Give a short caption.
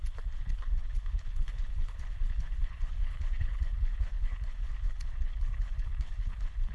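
Body noise of a GoPro strapped to a walking dog's back: a steady run of low thuds and rubbing as each step jolts the camera, over a low rumble.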